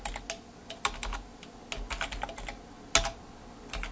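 Typing on a computer keyboard: a run of irregular keystrokes, with one louder keystroke about three seconds in.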